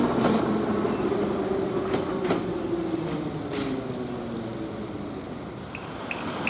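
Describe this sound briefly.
Metro train's traction motors whining over the rumble of its wheels on the rails.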